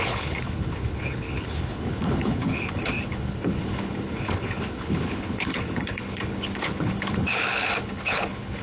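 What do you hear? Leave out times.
Fishing rods and reels being handled and set out on a boat.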